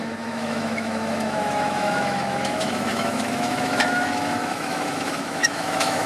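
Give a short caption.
ASV PT100 compact track loader's diesel engine running as the machine drives about, its pitch rising and falling with engine speed, with scattered clicks and knocks from the tracks and undercarriage.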